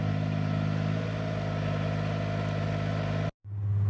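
Old Yanmar 10-row riding rice transplanter's engine running steadily. It cuts off abruptly about three and a half seconds in, and a different low steady hum starts right after.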